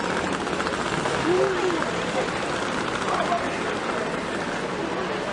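Busy city street ambience: indistinct voices of passers-by over a steady wash of traffic going by.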